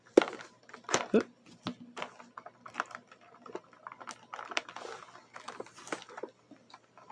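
A toy blister pack being cut open with scissors and handled on a table: sharp knocks and clicks of cardboard and plastic, the loudest about half a second and a second in, then scattered snips and ticks with a stretch of crinkling.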